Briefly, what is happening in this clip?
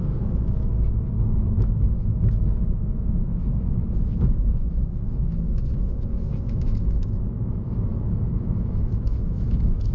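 A 2022 Lexus RC350 F Sport driving at low speed on a narrow winding road: a steady low rumble of the car on the road, with its 3.5-litre V6 engine note rising and falling slightly.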